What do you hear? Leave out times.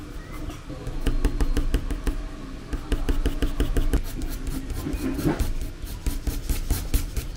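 Charcoal and graphite pencil scratching on cardboard in quick hatching strokes, coming in dense runs of short strokes.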